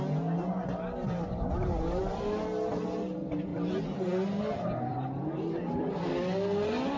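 Drift cars' engines revving hard, their pitch rising and falling continuously as the cars slide sideways, with the screech of spinning tyres underneath.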